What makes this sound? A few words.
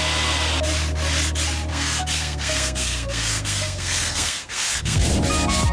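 sanding block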